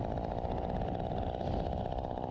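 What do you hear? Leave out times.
Two-stroke chainsaw running continuously, its engine pitch dipping and rising several times.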